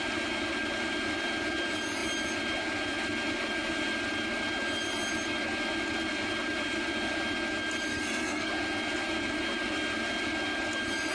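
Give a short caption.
CNC router spindle running with an end mill cutting Delrin plastic: a steady whine with several fixed high tones over a noisy cutting sound.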